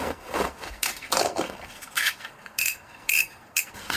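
Blade of a large utility knife being dragged through a van's thick rubber floor mat in short, separate scraping strokes, two of them squeaking in the second half; the tough rubber is resisting the cut.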